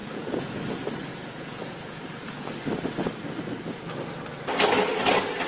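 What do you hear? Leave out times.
Rolling vehicle ride: a steady rumble with light rattles as it moves along a paved street.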